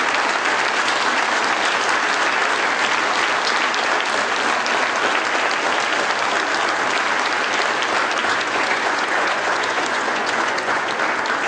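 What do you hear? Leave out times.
Audience applauding steadily.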